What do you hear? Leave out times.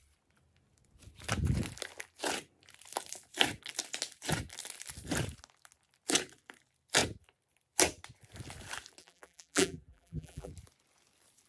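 Hands squeezing, pressing and stretching a large mass of glossy slime: irregular clusters of sharp, sticky crackles and pops, broken by a couple of short quiet pauses.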